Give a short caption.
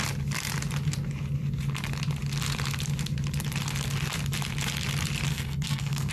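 Thin clear plastic bag crinkling and rustling as it is handled, in irregular bursts with a few brief lulls; a steady low hum runs underneath.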